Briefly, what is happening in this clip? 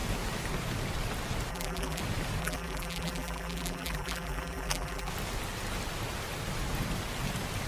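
Steady heavy rain with low thunder rumbling and swelling several times.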